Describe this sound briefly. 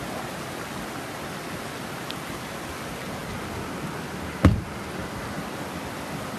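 Heavy rain beating on a vehicle's roof and windshield, heard inside the cabin as a steady hiss.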